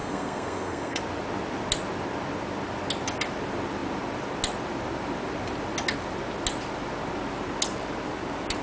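Scattered sharp clicks, some in quick groups of two or three, from the voltage knob of an anodizing power supply being turned up, over a steady low hiss.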